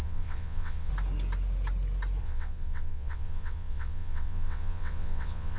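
Semi truck's turn-signal flasher ticking about three times a second, over the steady low drone of the diesel engine and road noise inside the cab.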